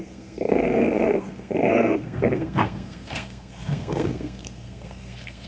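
Young Scottish terrier puppies, about three and a half weeks old, making small growls and grunts as they play: several short bursts, the longest about half a second in, fewer and softer in the second half.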